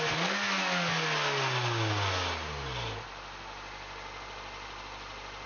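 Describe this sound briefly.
A 1989 Toyota MR2's 4A-GE inline-four, heard at the tailpipes through a new OE-replacement exhaust, idling and free-revved while parked.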